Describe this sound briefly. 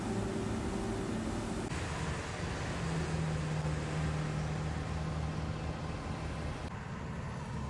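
Steady drone of diesel demolition machinery: a Caterpillar tracked excavator's engine running as it tears at the building.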